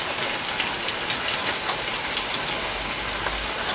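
Flour-tortilla chimichangas frying in hot oil in a pan: a faint steady sizzle with scattered small crackles and pops.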